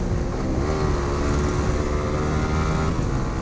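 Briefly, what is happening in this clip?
Yamaha 155 cc single-cylinder motorcycle engine running steadily at high revs while cruising at about 90 km/h, under a constant rush of wind and road noise.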